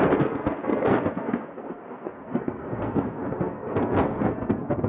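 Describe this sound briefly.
Thunder: several loud crackling cracks with rumbling in between.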